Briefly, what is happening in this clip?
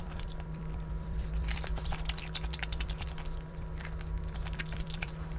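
Close-up eating sounds: chewing and biting into kimchi-braised pork back ribs, with many small wet clicks and crunches, over a steady low hum.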